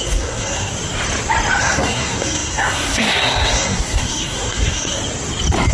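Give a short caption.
Insects chirring steadily in the field, with scattered rustles, soft thumps and sharp clicks from sweet potatoes being picked up off the soil and dropped into a cloth sack.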